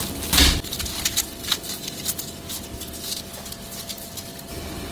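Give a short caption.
Plastic cling wrap rustling and crinkling as a ball of dough is wrapped and pressed flat with a rolling pin, with three sharp knocks of kitchen utensils on the counter or bowl.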